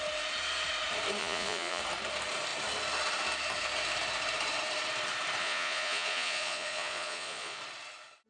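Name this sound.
hand mixer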